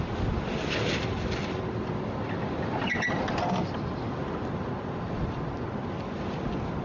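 Steady wind buffeting the microphone, with two short harsh animal calls about three seconds in, the first high and the second lower.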